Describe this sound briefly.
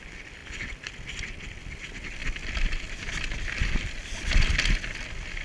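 Mountain bike rolling fast down a rocky gravel trail: tyres crunching over loose stones and the bike rattling, with repeated thumps as it hits bumps.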